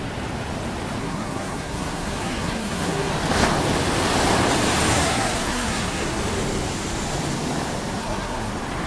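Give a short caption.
Jet airliner passing low overhead.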